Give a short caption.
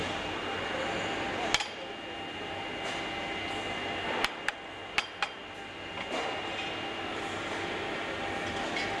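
Hammer striking a starter motor on an assembly bench.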